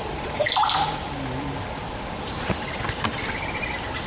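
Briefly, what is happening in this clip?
Steady high-pitched drone of jungle insects.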